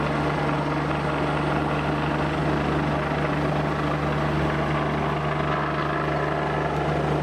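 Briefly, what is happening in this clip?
Helicopter flying over the valley, its rotor and engine drone steady and loud. It is a red-and-white rescue helicopter, apparently come to search the river for someone swept away.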